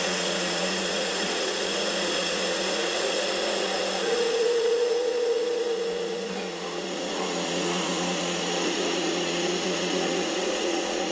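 Soundtrack of a TV drama scene: a steady hiss over held low droning tones, with a brighter tone swelling about three and a half seconds in and fading about two seconds later.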